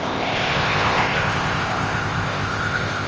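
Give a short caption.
Steady outdoor background rush with a low hum, of the distant-road-traffic kind.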